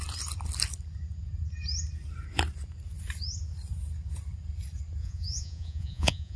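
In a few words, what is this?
bird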